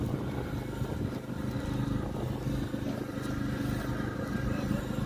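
An engine running steadily, a low, even hum, over outdoor background noise.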